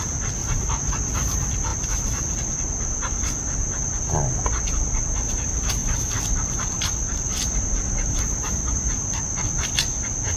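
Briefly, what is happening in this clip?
Crickets chirring in a steady high-pitched drone, over scattered scrapes and clicks of a Rottweiler pawing at and shoving a rock across bare dirt.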